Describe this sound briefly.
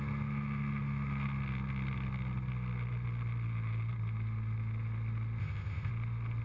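Vehicle engine running with a steady drone and low rumble.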